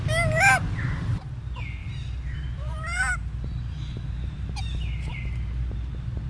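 Macaque calls: two short, wavering, high-pitched cries about two and a half seconds apart, with a few thin falling whistles between and after them.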